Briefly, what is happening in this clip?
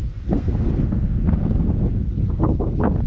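Strong wind buffeting the microphone.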